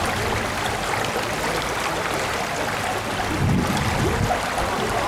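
Water running steadily over stones down a narrow concrete street channel, with a brief low sound about three and a half seconds in.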